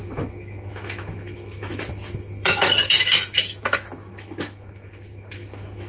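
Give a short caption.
Metal fork and knife clinking against a metal cooking pot while ham and vegetables in a stew are turned over. Scattered light clinks.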